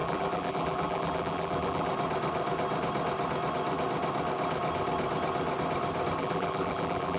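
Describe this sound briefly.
CNY E900 portable embroidery machine stitching a design, its needle running at a fast, even rate while the embroidery unit steps the hoop along.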